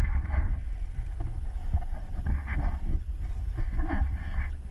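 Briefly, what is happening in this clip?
Wind buffeting the microphone of a camera on the deck of a sailboat under sail, a continuous low rumble, with water washing along the hull.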